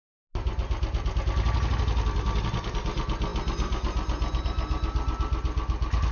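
Royal Enfield Classic motorcycle's single-cylinder engine idling with an even, quick thump, cutting in suddenly about half a second in.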